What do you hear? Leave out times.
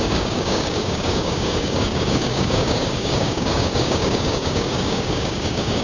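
Wind rushing over the microphone of a moving motorcycle.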